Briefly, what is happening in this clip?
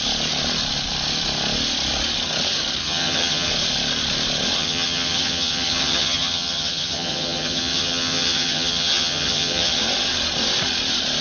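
Off-road motorcycle riding a dirt trail.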